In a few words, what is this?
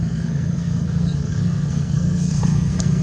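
vehicle engine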